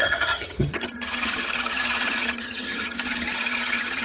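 Wire whisk stirring a thick eggnog mixture of egg yolks and cream in a ceramic mixing bowl: a sharp clink right at the start, then a steady wet scraping swish.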